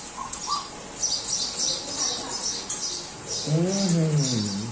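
Small birds chirping, short high notes repeated about twice a second, with one brief hummed voice sound near four seconds in.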